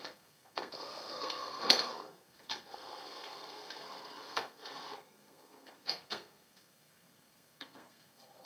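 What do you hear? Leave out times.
Sony Betamax SL-F60 video deck taking in a cassette: plastic clicks and knocks as the tape is pushed into the front slot.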